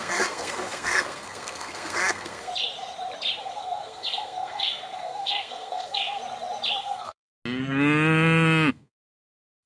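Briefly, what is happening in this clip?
A montage of animal calls cut abruptly one after another.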